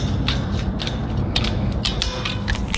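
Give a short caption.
Nylon zip tie being pulled tight around a fence-sensor cable, its teeth ratcheting through the lock in a string of quick rasping clicks.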